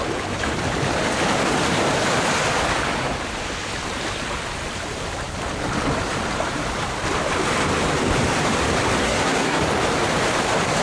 Jizanmilek, Koto island - Sound of the waves
Sound of the waves
Zoom H6 +Rode NT4
29 October 2014, 13:28